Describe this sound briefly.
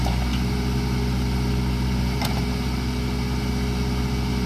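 Case 580 Super M backhoe's four-cylinder diesel engine idling.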